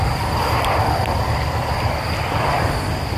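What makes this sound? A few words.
cricket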